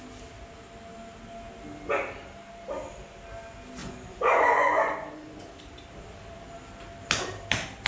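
A dog barking: short barks about one and a half and two and a half seconds in, then a louder, longer bark about halfway through. Near the end come two or three sharp knocks.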